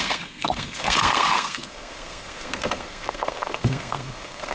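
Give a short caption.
Water splashing and knocks from handling in a canoe while a small bass is landed and released.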